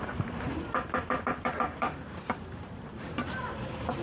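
A quick, even run of about seven sharp knocks about a second in, roughly six a second, with a few single knocks later.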